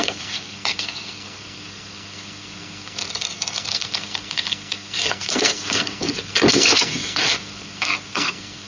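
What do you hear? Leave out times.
Full-size scissors cutting through cardstock.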